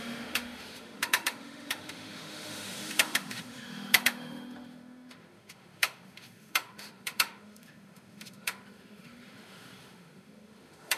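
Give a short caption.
A scattering of sharp clicks.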